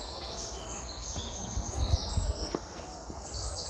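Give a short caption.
Footsteps on a woodland dirt path under birdsong: quick, repeated high trilled phrases from birds in the trees, with soft low footfalls that come in clusters.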